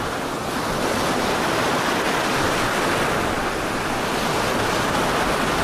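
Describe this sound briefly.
Black noise for sleep.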